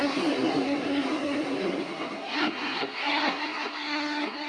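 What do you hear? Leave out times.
Boeing 777 jet engines at idle thrust while the airliner taxis: a steady drone with a strong, even hum.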